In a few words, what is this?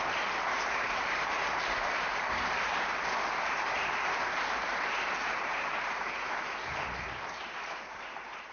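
applause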